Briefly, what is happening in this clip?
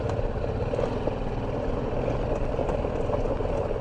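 BMW G 310 GS motorcycle's single-cylinder engine running steadily as the bike rides over a rough gravel track, with scattered light clicks.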